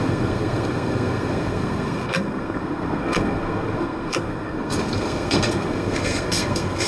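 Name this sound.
ticking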